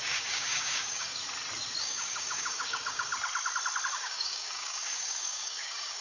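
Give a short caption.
Outdoor birdsong ambience: several birds chirping and trilling over a steady background hiss, with a fast pulsing trill recurring a few times and a faint, regular high chirping like an insect.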